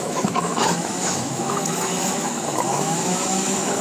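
A steady mechanical drone, like a motor running, with a faint high whine over it.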